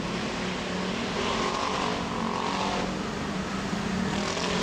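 Street traffic: a steady engine hum, with vehicles passing and swelling up and fading three times.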